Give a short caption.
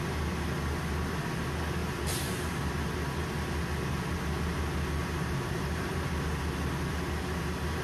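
Steady low hum of a New Flyer C40LF natural-gas transit bus's engine, heard from inside the bus as it sits in traffic.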